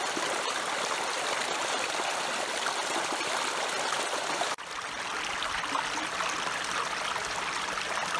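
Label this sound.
water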